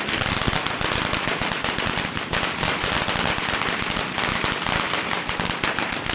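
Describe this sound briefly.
Ground fountain firework spraying sparks: a loud, continuous rushing hiss packed with rapid crackling pops.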